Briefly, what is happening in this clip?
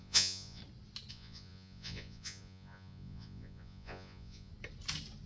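Scattered metallic clicks and clinks of hand tools and metal parts being handled.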